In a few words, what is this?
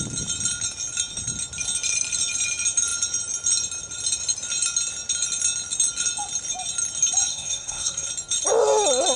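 dog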